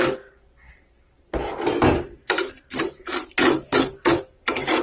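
A spoon scraping and knocking round a metal pot of sugar and water, stirring to dissolve the sugar: quick repeated strokes, about three a second, starting about a second in after a brief silence.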